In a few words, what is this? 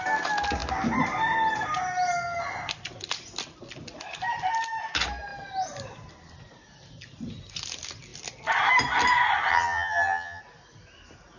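rooster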